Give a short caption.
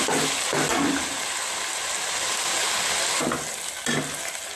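Mutton sizzling in oil in an aluminium pot, a steady hiss.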